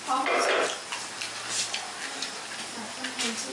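Small clicks and taps of fingers and food against a steel plate while eating by hand, with a short burst of a woman's voice about half a second in.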